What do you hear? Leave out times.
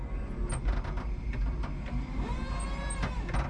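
A 5-ton electric forklift's electric motors whining.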